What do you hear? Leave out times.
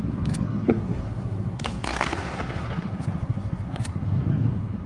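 Fireworks going off.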